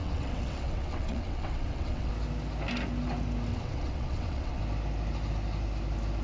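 Crawler excavator's diesel engine running steadily with a deep hum as the machine digs into sand. One short sharp knock comes about three seconds in.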